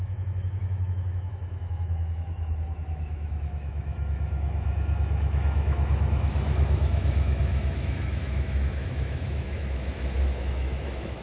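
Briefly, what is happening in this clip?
Diesel locomotive hauling a train of ballast hopper wagons approaches and passes.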